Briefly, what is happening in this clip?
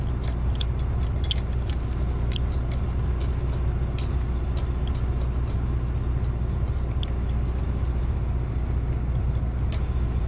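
Boat engine running steadily with a low drone.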